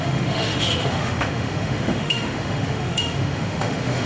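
About five sharp metallic clinks, each with a short ring, as a steel ladle knocks against the rim of a large metal pot of mango juice, over a steady hum of street traffic.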